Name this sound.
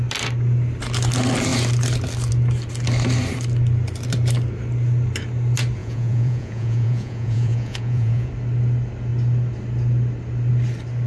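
pencil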